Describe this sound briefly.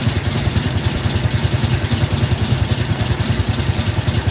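A small engine running steadily, a low, even drone that does not change.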